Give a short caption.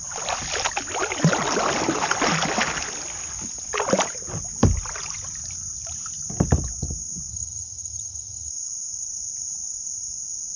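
Insects droning steadily at a high pitch.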